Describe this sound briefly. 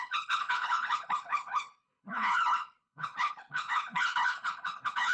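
Redbone 'Black Gold' hand-made goose call blown in quick runs of honks and clucks, in about eight bursts with short pauses between them. It is tuned lower than the high-pitched model, with a raspier sound.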